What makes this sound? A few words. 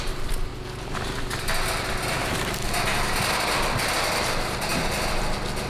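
motor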